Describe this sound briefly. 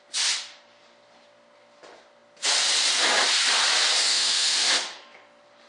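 Compressed-air blow gun blowing drilling crud out of a wing mold.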